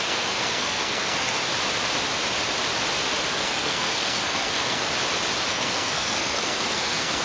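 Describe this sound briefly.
Steady rush of whitewater pouring over the falls and rapids of the Potomac River at Great Falls, a dense even hiss.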